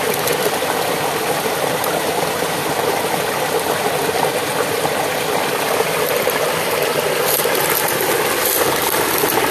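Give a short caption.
A small stream of cloudy, foamy wastewater running and trickling over fallen branches and debris.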